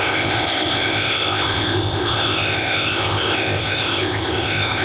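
Sharpening grinder running with a steady motor hum while a roughing gouge is rotated against the wheel, giving a continuous rasping grind of steel. This is the bevel being ground, pass by pass, to a fresh edge.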